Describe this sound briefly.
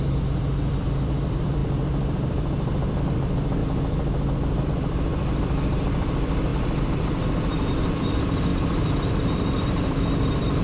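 Helicopter in flight.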